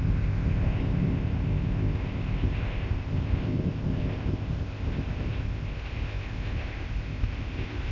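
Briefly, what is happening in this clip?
Wind buffeting the microphone of an action camera on a mountain bike riding downhill, over a rushing trail noise from the bike rolling.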